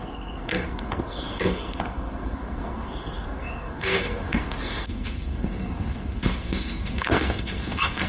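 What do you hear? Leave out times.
A bicycle tyre being worked by hand along a wheel rim, its bead snapping and clicking against the rim edge in irregular sharp snaps, a few much louder than the rest.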